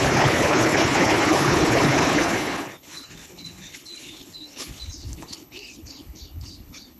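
A steady rushing noise that cuts off suddenly about two and a half seconds in. It is followed by faint birdsong: small birds chirping in quick, repeated high notes.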